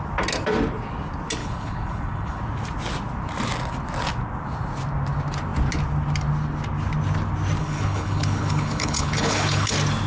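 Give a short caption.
Flatbed tie-down strap hardware and webbing working against the trailer's steel and the cage racks while a load is strapped down.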